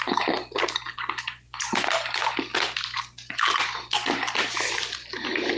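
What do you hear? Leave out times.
Close-up mouth sounds of someone sucking on a butterscotch hard candy: many small wet smacks and clicks of the candy against the teeth.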